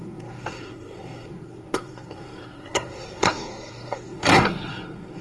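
Hands twisting and handling stuffed sausage links on a metal sheet pan: a few short soft clicks and knocks, with one much louder knock about two-thirds of the way in, over a faint steady hum.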